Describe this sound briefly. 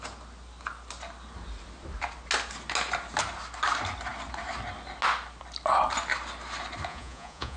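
Scattered clicks, taps and light rustles of small plastic, wooden and foil kit parts and wire connectors being handled on a tabletop.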